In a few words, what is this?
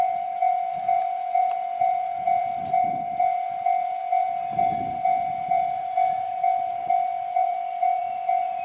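crossing bell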